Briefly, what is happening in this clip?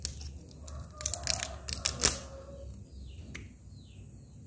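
Small plastic skincare bottles and their packaging being handled and opened.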